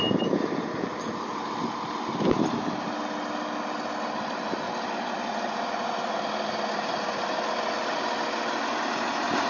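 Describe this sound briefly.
Greater Anglia train's door warning sounding at the platform.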